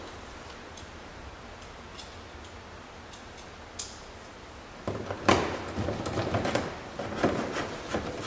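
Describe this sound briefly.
Plastic engine splash pan being lined up under the car and its Torx screws started.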